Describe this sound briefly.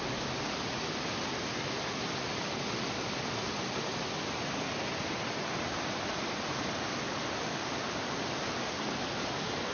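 Muddy floodwater rushing across a road in a steady, even rush of water.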